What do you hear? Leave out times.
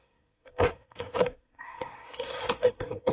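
Paper and a plastic hole-punch machine being handled.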